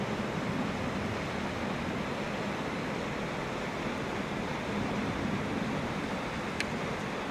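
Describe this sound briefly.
Steady rush of water pouring from an outlet at the foot of a concrete dam.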